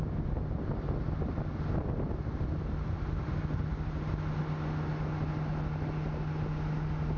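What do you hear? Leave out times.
A 115 hp outboard motor running at a steady high speed, pushing a boat along fast, with water rushing past the hull and wind buffeting the microphone.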